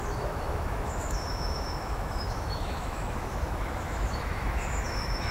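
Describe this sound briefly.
Woodland birds in winter.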